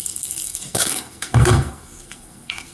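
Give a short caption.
Small plastic spoon stirring a wet clear-glue slime mixture in a glass bowl: rapid clicks and taps of the spoon against the glass with sticky, wet squishing.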